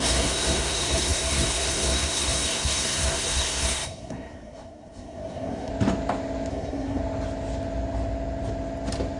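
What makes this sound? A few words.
power wrench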